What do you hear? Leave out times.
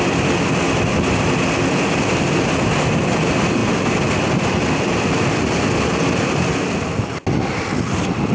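Inline skate wheels rolling on asphalt with wind rushing over the microphone: a steady, dense rushing noise.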